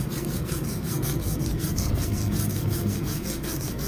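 Nail file rasping back and forth across a long fingernail in quick, even strokes, about five a second.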